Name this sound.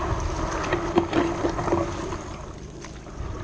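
wind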